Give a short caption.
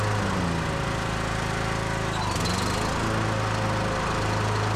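Husqvarna YTH21K42 riding mower's engine running while the blades are engaged and disengaged several times.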